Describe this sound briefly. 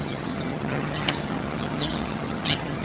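Small birds chirping.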